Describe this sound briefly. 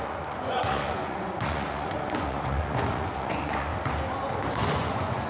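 Basketball bounced on a hardwood gym floor during play, sharp repeated thuds echoing in a large hall, over a background of players' voices.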